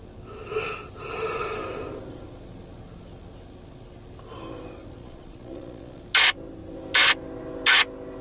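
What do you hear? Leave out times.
Distant horn of an approaching CSX freight locomotive sounding a steady multi-note chord in two long blasts.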